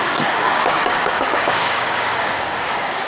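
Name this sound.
knocking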